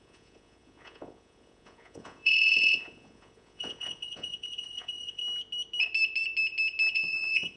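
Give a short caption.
Quadcopter flight controller's buzzer beeping on power-up.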